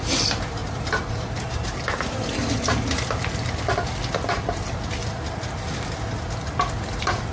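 Wooden spoon scraping and knocking against a metal skillet as cooked chicken pieces are tipped into a pot of sauce, a scattering of light clicks and scrapes, the sharpest near the end, over a steady low hum.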